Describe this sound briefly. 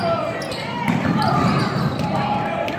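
A basketball bouncing and being dribbled on a hardwood gym floor, with many short sharp bounces. Voices of players, coaches and spectators call and talk throughout, echoing in the large gymnasium.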